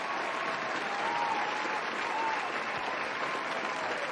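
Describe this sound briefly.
Audience applauding, with a few voices calling out over the clapping.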